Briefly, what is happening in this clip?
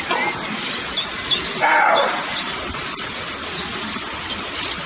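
Roe deer buck calling.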